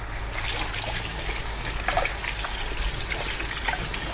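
Kitchen tap running steadily into the sink.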